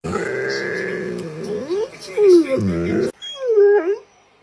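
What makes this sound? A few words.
dog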